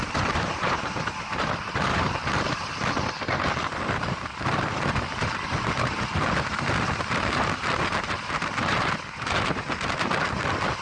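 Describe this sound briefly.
Bus driving at speed on a highway, heard from the driver's side of the cab: steady engine, road and wind noise with frequent knocks and rattles.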